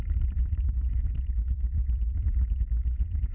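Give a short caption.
Loud, steady low rumble of wind buffeting the microphone of a camera moving along a paved path, with tyre and road noise beneath it.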